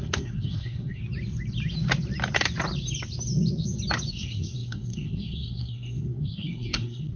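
Small birds chirping and twittering over a low outdoor rumble, broken by a few sharp clicks and rustles as long-bean vines are handled and picked, the loudest cluster about two and a half seconds in.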